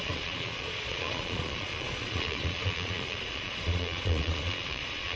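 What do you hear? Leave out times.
Water jets of a pavement fountain spraying up from nozzles in the paving and splashing back onto the wet stones: a steady hiss of spray.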